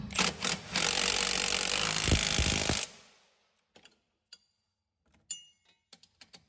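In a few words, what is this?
impact wrench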